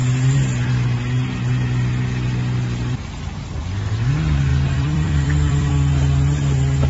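A steady, low engine-like hum. It drops away about three seconds in, then rises back to a higher steady pitch, as if revved.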